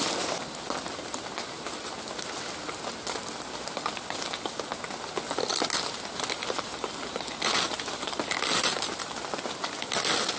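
Small Light My Fire ferro rod scraped with its little striker onto dry feather sticks: four short scraping strokes in the second half, each throwing sparks to light the tinder. Before them, faint crinkling as the dry wood shavings are handled.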